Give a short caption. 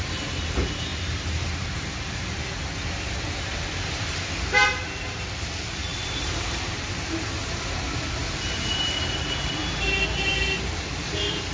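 Road traffic on a wet road: engines and tyres rumbling steadily, with a few short car and motorbike horn toots.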